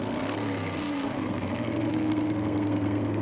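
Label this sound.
motorcycle engine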